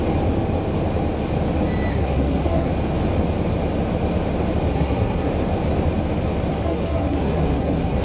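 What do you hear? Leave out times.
A Cummins ISL straight-six diesel engine with its ZF Ecolife automatic transmission runs loudly and steadily under way, heard from the rear of the bus cabin near the engine.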